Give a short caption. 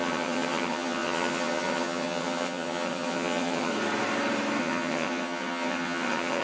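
Bread crumb production line machinery running: a steady mechanical hum and whir with several held tones.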